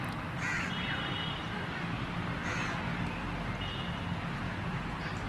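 Outdoor ambience: a steady low rumble with a few short crow caws scattered through it, about a second in, near the middle and near the end.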